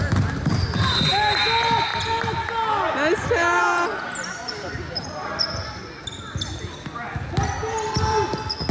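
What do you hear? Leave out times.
A basketball being dribbled on a hardwood gym floor, a run of repeated bounces amid players' and spectators' voices.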